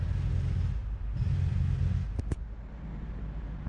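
Low outdoor background rumble with two short clicks about two and a half seconds in, cutting off suddenly near the end.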